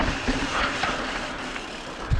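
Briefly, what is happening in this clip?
Mountain bike rolling fast down a dirt trail covered in fallen leaves: tyre noise and wind, a steady hum, and constant clicks and rattles from the bike over bumps.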